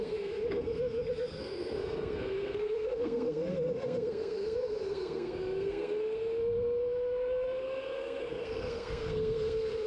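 Go-kart running flat out, heard from the driver's seat: its motor's pitch wavers up and down with the throttle through turns and climbs steadily for a few seconds about halfway through, over a rough rumble from the chassis and tyres.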